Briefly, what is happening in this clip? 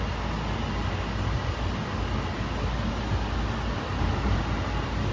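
Honolulu Skyline metro train running steadily between stations, heard from inside the lead car: a steady low running noise of wheels on rail with a faint whine over it.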